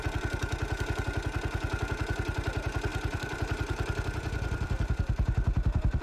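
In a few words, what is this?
motorcycle engine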